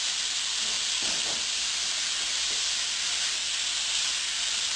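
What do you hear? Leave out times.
Raw chicken pieces frying in a hot wok with browned garlic.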